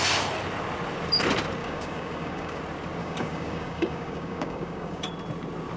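City bus doors opening with a short hiss of air and a sharp clunk, then scattered small knocks and clicks and a brief high beep as a rider steps aboard, over the bus's steady engine hum.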